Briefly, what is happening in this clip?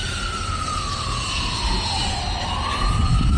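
Emergency vehicle siren in a slow wail, its pitch rising and falling in long sweeps.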